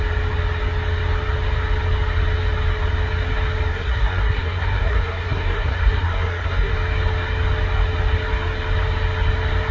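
Steady low hum with a faint constant tone above it, unchanging throughout: background room noise with no distinct handling sounds.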